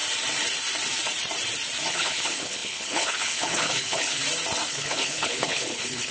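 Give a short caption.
Hot coconut oil sizzling steadily in a steel kadai as mustard seeds and dals fry for a tempering, with small crackles throughout.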